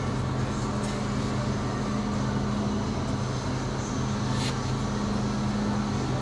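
Steady hum of a supermarket's open refrigerated display cases and ventilation, with two constant low tones running through it and a faint click about four and a half seconds in.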